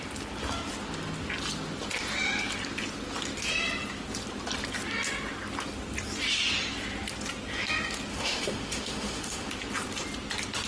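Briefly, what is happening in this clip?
Hands kneading and squeezing soft butter in a ceramic dish, giving faint irregular wet squishing and squelching with small clicks and squeaks. The butter is being worked with salt and thyme water to make smen.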